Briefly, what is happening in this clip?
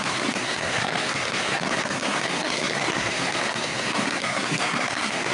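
Heavy rain falling steadily, with a dense patter of sharp drop ticks close by, over the rush of a creek in muddy flood.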